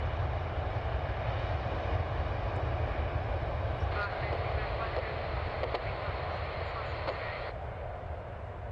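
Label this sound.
jet airliner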